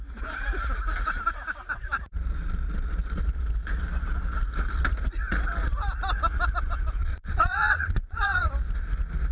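Luge cart rolling down a concrete track, heard as a steady low rumble of wheels and wind on a helmet-mounted microphone. Riders' voices call out several times, loudest about seven and a half seconds in.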